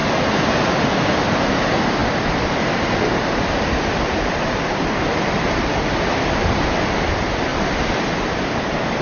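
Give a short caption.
Rough surf breaking and washing over a rocky shoreline.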